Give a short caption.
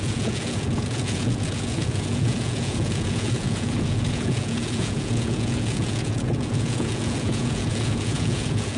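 Rain falling on a car's roof and windshield, heard from inside the cabin, over a steady low hum of the car and its tyres on the wet road. The sound stays even throughout, with no single loud event.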